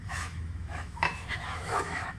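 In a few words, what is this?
spatula stirring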